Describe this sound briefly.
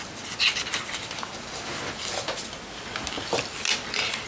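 Hands handling a paper sticker and pressing it onto a planner page: sparse light clicks and soft paper rustling.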